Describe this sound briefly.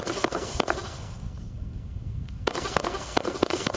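Röder Rauchkometenfächer Blau, a blue smoke-comet fan battery, firing two volleys of rapid launch pops with crackle.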